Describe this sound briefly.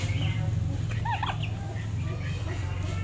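Young poultry, turkeys and chickens, peeping and chirping while pecking at feed: several short high calls that rise and fall, over a steady low hum.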